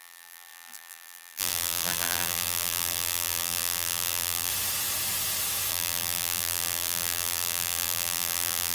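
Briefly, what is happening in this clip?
A few faint light clicks.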